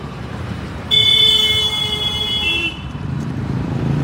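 A vehicle horn sounds one long honk lasting nearly two seconds, dipping slightly in pitch just before it stops, over steady street traffic noise.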